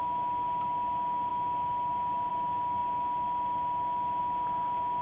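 A CB radio receiver's speaker plays a signal generator's steady test tone over a bed of receiver hiss. This is the weak −100 dBm test signal coming through during receive alignment, with the tone still audible above the noise.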